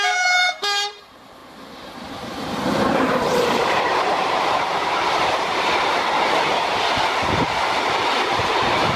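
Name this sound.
train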